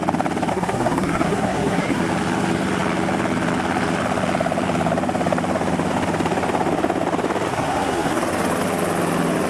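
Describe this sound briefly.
Enstrom F-28C light helicopter running.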